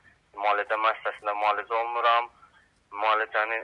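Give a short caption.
Only speech: a man talking in Azerbaijani in a recorded voice message with narrow, phone-like sound, broken by two short pauses.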